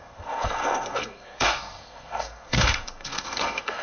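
Tech Deck fingerboard clacking on a wooden desk as it is flicked into tricks: two sharp clacks about a second apart, with a few lighter taps around them.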